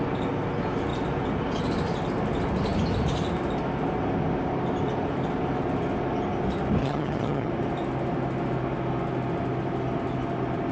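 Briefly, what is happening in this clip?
Cabin noise inside a Mercedes-Benz Conecto NGT articulated city bus under way: its OM 936 G natural-gas engine drones steadily, its note shifting now and then.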